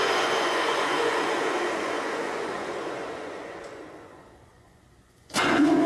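Kingston HR2000 heavy-duty engine lathe running, its headstock gearing and 20-inch chuck winding down over a few seconds as the spindle is stopped. It starts up again abruptly near the end.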